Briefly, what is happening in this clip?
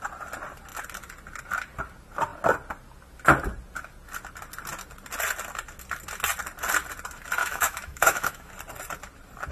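Cardboard box and plastic pack wrapper handled and torn open.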